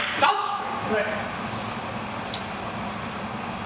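A man's sharp called count near the start, with a second short vocal sound about a second in, over a steady low hum. A faint click comes about halfway through.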